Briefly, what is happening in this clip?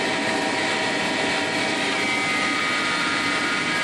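Helicopter cabin noise in flight: a steady, loud drone of engine and rotor with several steady whining tones on top.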